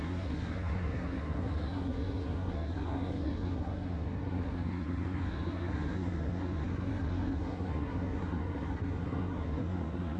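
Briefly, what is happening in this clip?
A steady engine drone at an even, loud level, with a constant low hum and no change in pitch.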